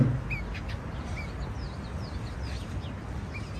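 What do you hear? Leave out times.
Small aviary birds giving short, scattered chirps.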